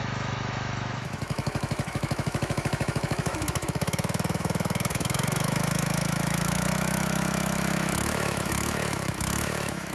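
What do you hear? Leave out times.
420cc single-cylinder four-stroke small engine running steadily through its stock muffler. After a cut, the same engine runs through an all-stainless performance exhaust.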